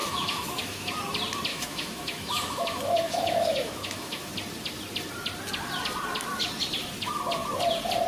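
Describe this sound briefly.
Birds calling.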